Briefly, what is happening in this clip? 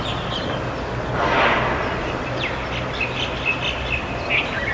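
Birds calling: small birds chirping throughout.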